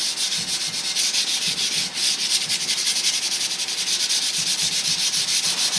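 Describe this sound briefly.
Steel wool scrubbing a Chinese cleaver blade with cleanser in rapid back-and-forth strokes under running tap water, scouring off rust.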